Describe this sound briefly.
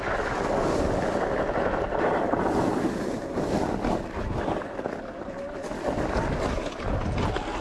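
Sur-Ron X electric dirt bike being ridden: its electric drive gives a steady whine that wavers up and down in pitch with the throttle. The wind buffets the microphone throughout.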